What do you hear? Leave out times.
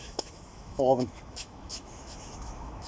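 A man breathing hard while doing burpees with push-ups.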